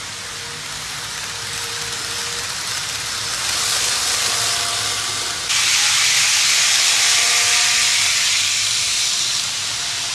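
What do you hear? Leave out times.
N scale model trains running on layout track: a steady hissing whirr of wheels and motors with faint whining tones underneath.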